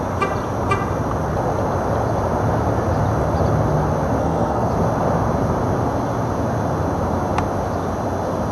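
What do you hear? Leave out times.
Steady outdoor background rush, with a few short sharp clicks.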